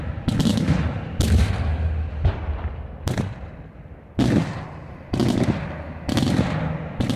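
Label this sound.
fireworks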